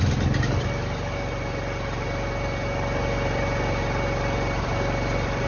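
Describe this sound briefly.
Honda GX390 single-cylinder four-stroke engine starting up with its choke worked by a 12 V linear actuator.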